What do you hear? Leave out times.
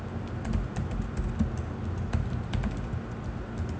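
Typing on a computer keyboard.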